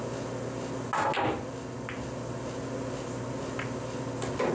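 Pool shot: a loud sharp clack of cue on cue ball, and ball on ball, about a second in. A few faint ball clicks follow.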